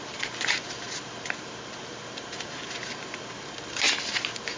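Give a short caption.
A sheet of origami paper being folded and creased by hand: scattered crisp rustles and crackles.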